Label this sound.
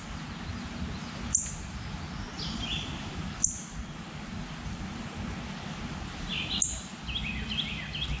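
cardinal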